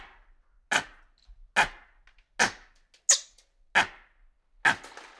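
Hanuman langurs giving alarm barks: seven short, sharp barks, about one a second. One, shortly after the middle, is higher-pitched than the rest.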